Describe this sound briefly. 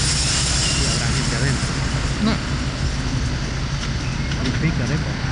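A pickup truck engulfed in flames, the fire burning with a steady low rumble and scattered crackles.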